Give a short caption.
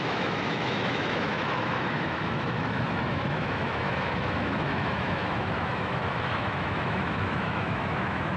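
Jet airliner engines running loud and steady.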